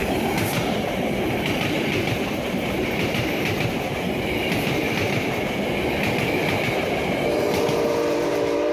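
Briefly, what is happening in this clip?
SEPTA Regional Rail commuter train passing at speed, its wheels clattering loudly on the track.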